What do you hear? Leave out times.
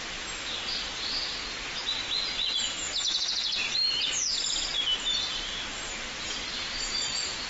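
Several wild birds calling in bush: a mix of high chirps, quick whistled sweeps and short trills that come and go, over a faint steady hiss.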